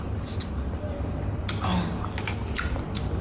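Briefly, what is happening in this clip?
Chewing and mouth sounds of someone eating fried noodles, with scattered short clicks of chopsticks against a stainless steel bowl, over a steady low hum.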